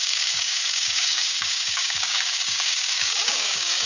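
Chicken thighs sizzling as they brown in a hot frying pan, a steady hiss, while being stirred, with soft knocks against the pan about twice a second.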